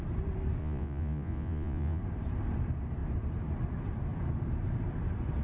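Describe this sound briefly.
Steady low rumble of a moving vehicle heard from inside it.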